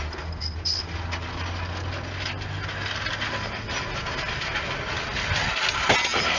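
Metal car jack clicking and rattling as it is handled and carried, over a steady low hum that fades out about five seconds in.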